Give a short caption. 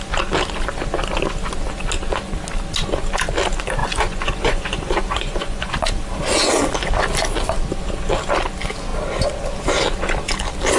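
Close-miked eating of jjolmyeon, chewy spicy Korean wheat noodles: wet chewing and mouth clicks throughout.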